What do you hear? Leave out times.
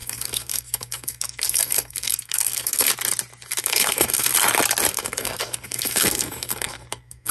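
Panini NBA Hoops trading-card pack wrapper being torn open and crinkled in two long stretches of crackling.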